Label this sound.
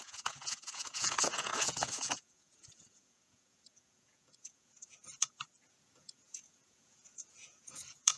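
scraping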